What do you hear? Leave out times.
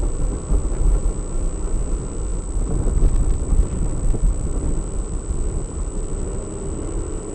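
Car driving along a wet road, heard from inside the cabin: a steady low rumble of engine and road noise.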